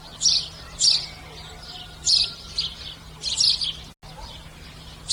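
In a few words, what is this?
birds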